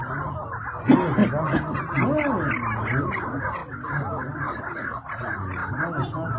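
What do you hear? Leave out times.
Chukar partridges calling in a continuous run of clucking calls as two birds square up to each other.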